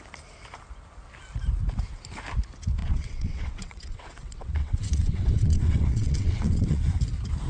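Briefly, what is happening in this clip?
Footsteps of someone walking through dry grass.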